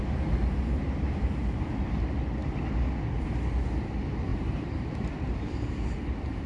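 Steady low rumble of riding a city bicycle on asphalt: wind buffeting the microphone over the hum of the tyres rolling.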